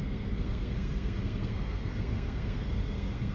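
Steady cabin noise of a Boeing 737-800 descending on approach, the low rumble of its CFM56-7B jet engines and airflow heard from a window seat beside the engine.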